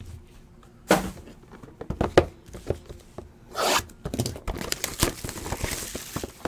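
Cardboard trading-card boxes being handled: several short scrapes and light knocks of cardboard, then a longer stretch of sliding and rubbing about four and a half to six and a half seconds in.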